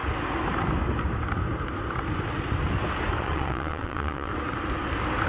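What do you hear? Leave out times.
Wind buffeting the microphone, mixed with the steady noise of cars driving past close by in the road lane alongside.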